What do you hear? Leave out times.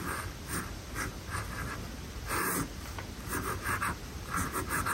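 Fountain pen nib scratching faintly on sketchbook paper as it draws in short, repeated strokes.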